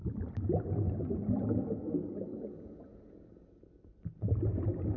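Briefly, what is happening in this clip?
Underwater water noise.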